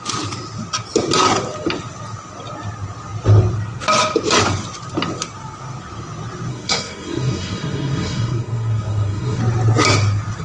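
Metal slotted spoon knocking and scraping against an aluminium cooking pot while cooked rice is stirred, with several sharp, separate clinks.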